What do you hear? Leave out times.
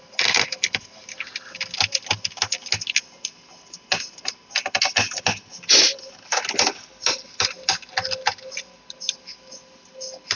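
Irregular light clicks and taps of a small screwdriver and screws as the screws are worked out of a laptop's plastic bottom case and handled, with a few louder clicks among them.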